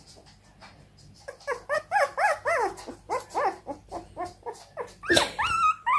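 Young Siberian husky puppy crying: after a quiet start, a fast run of short, high whimpers that each rise and fall, about three or four a second, then a longer cry that slides down in pitch near the end.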